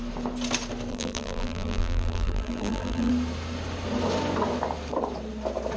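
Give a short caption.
Garbage truck running and moving, its hopper and body rattling and clanking over a steady hum.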